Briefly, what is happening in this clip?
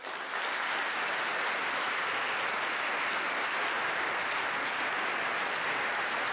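A hush.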